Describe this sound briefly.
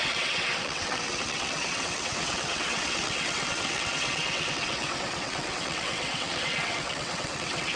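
Portable steam engine running a sawmill with a fast, even beat.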